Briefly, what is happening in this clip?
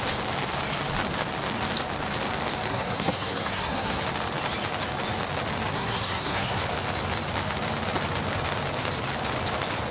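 Light rain pattering steadily on the fabric roof of a hunting ground blind, with scattered single drips.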